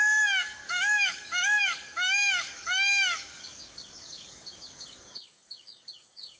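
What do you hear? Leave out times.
Indian peafowl calling: quick runs of short, honking notes.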